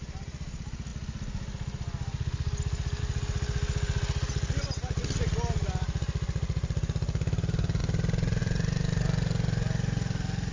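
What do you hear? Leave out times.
Trials motorcycle engine running.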